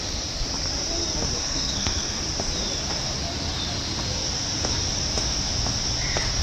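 Steady high-pitched drone of an insect chorus over a low, even background rumble, with a few faint short chirps.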